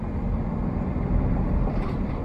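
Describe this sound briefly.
A car driving: steady low engine and road rumble heard from inside the moving car.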